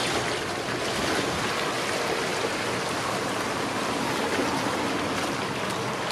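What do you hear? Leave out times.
Steady wind and rippling river water.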